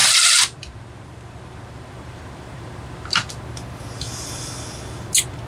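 Cordless drill/driver running a screw into a chainsaw's housing: one loud burst of about a second at the start, then a couple of faint clicks.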